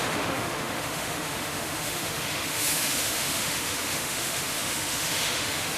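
Steady hiss of steam venting from industrial cooking drums, with machinery running underneath.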